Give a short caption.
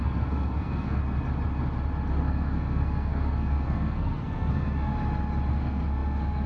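Onboard sound of a 2002 Gillig Advantage transit bus with a Cummins ISC diesel and Voith 864.3E transmission: a steady low engine rumble with a whine holding one pitch for most of the time.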